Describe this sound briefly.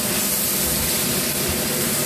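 Steady motor hum made of several low tones, with a spatula stirring breaded green mussels in sauce in a wok.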